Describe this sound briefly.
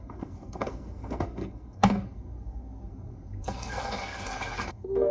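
A few faint clicks over a low background.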